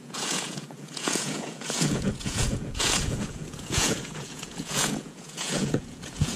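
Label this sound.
footsteps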